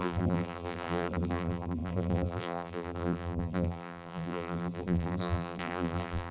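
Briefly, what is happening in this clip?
Wind buffeting the microphone aboard a small boat at sea, coming in uneven gusts, with no engine note.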